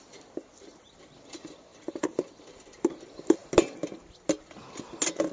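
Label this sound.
jars rattling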